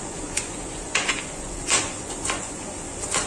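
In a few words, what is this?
knife chopping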